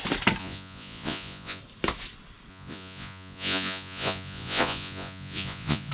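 Scattered light clicks and knocks of hand tools being handled, with shuffling steps, while working on a flywheel's bolts; a low steady hum comes in about four and a half seconds in.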